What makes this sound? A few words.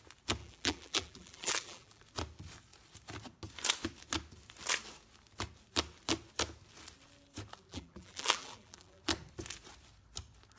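slime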